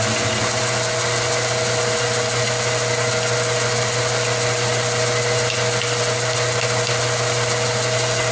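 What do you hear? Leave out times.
Milling machine running steadily.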